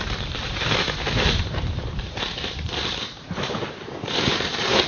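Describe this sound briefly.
Irregular rustling and crinkling of a Naturehike inflatable air tent's fabric as it is handled to be deflated.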